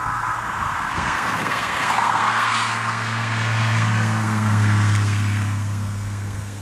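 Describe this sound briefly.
Apolo series 2400 diesel railcar approaching.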